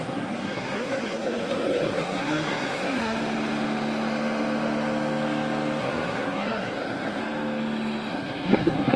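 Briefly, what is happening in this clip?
A small motorboat's engine heard across open water, its note rising and falling as the boat circles and changes speed, with wind on the microphone.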